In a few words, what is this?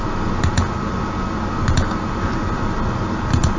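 computer mouse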